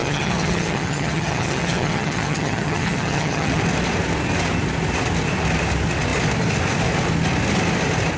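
Steady low hum of a truck engine idling.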